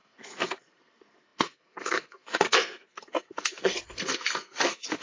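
Opening a cardboard Kinder chocolate advent calendar door and pulling out the chocolate in its plastic wrapper: an irregular run of crackles and crinkles.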